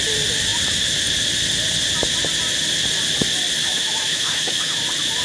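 Steady high-pitched drone of insects, with faint short chirping calls over it and a couple of sharp clicks about two and three and a half seconds in.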